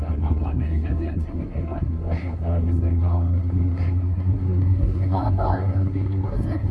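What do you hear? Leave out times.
Car engine and road noise heard from inside the cabin of a moving car, a steady low drone.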